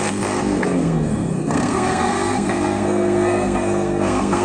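Small pickup truck's engine revving hard while drifting on grass: the pitch dips and climbs again about one and a half seconds in, holds high, then drops near the end.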